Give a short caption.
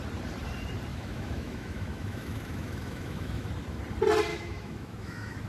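Steady outdoor background of road traffic.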